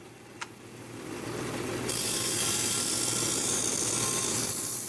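Benchtop belt-disc sander running with a steady motor hum. About two seconds in, a small brass T-bevel head is pressed against the spinning sanding disc, and a loud, harsh grinding hiss holds for about three seconds before easing off near the end. The head is being ground down slowly, a little at a time.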